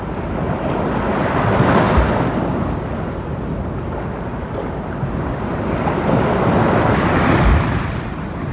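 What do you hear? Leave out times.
Pacific surf washing into a small sandy, rocky cove.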